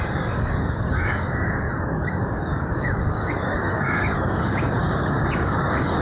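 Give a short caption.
Scattered short bird calls, crows among them, over a steady background hiss of outdoor noise.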